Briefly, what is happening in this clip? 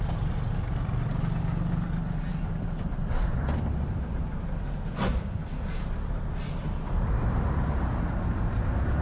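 Scania 144's V8 diesel engine running steadily under way, heard from inside the truck cab, with a few brief hisses and clicks such as air-brake releases.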